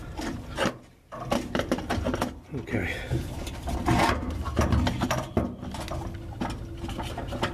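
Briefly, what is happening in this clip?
Hands working an EVAP vent valve into its plastic mounting slot: irregular plastic clicks, scrapes and rubbing, with louder rustling handling bursts close to the microphone.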